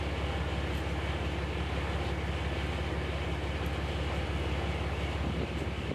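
Steady low rumble with an even hiss above it.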